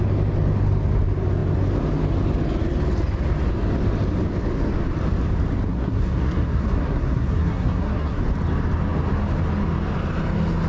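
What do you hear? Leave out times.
Loud city road traffic.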